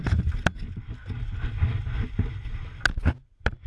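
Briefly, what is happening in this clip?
Close-up rubbing and scraping noise from a GoPro strapped to a terrier as the dog moves over gravel, with several sharp clicks and knocks.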